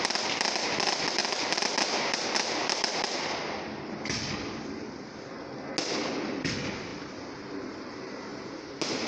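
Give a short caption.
Fireworks display.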